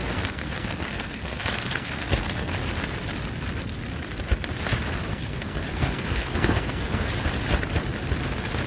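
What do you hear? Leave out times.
Clear plastic tent sheeting flapping and crackling in a windstorm, under a steady low rumble of wind.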